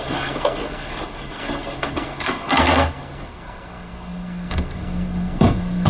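A small red rubber ball bouncing on carpet: two sharp thuds about half a second apart near the end, the first the louder. They sound over a low steady drone that swells in the second half, with faint scattered clicks and a brief rattle before it.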